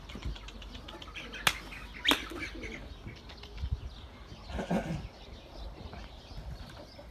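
A domestic pigeon taking flight, its wings flapping in quick beats, with two sharp clicks about one and a half seconds in.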